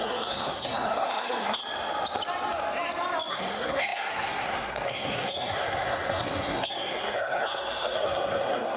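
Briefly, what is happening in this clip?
Floorball match play in a large gym hall. Plastic sticks clack against the hollow plastic ball and the floor, with many sharp knocks throughout. Shoes squeak on the gym floor and players call out.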